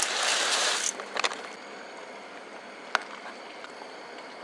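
Dry pasta and sauce mix poured from a packet into a pot of boiling water: a hissing rustle for about a second, then a few light clicks and taps.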